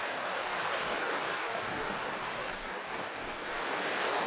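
Seawater washing and lapping, a steady rushing hiss that swells slightly twice.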